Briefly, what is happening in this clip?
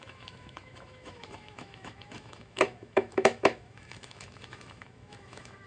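Plastic packaging wrap being handled and pulled off a drone remote controller: soft crinkling throughout.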